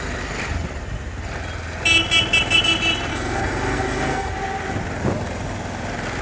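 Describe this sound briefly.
Bajaj Pulsar 220 motorcycle's single-cylinder engine running at low speed with wind and road noise.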